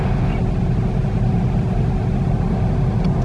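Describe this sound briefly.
Steady low rumble of a car heard from inside its cabin, with a faint steady hum running through it.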